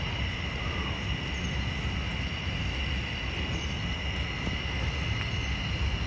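Insect chorus in the trees: a steady high drone of several held tones, over a constant low rumble.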